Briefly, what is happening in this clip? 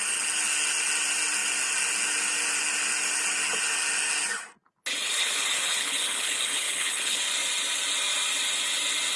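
Milling machine drilling through holes and counterbores into brass plates with a small end mill.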